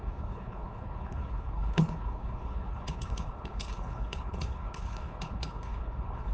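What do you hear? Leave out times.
Scattered light clicks and taps over a steady hum.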